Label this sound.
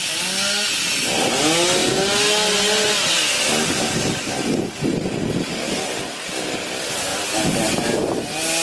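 chainsaw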